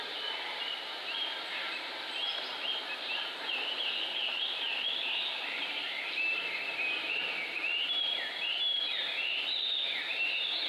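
Many small birds chirping and twittering all through, growing busier and louder in the second half, over faint outdoor background noise.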